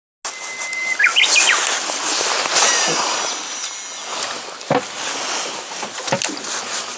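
Lakeside outdoor ambience that starts after a moment of silence, with a bird's short chirping calls about a second in and a few sharp clicks, the loudest about four and a half and six seconds in.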